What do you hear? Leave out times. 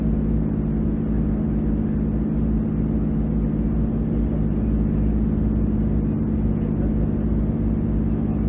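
GV-E400 series diesel-electric railcar running at a steady speed: its diesel generator engine drones at a constant pitch over the rumble of the running gear.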